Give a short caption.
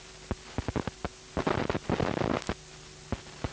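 Steady recording hiss with a low electrical hum, broken by scattered sharp clicks and crackles.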